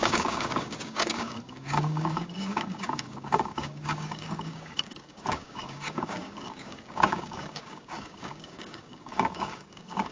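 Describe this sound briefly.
Sisal rope being wrapped tightly by hand round a wooden post: quiet, irregular rustling and scraping of the coarse rope rubbing against itself and the wood.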